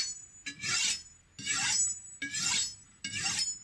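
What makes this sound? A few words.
honing steel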